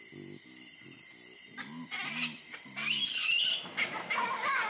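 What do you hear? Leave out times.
Natural ambience of insects trilling steadily.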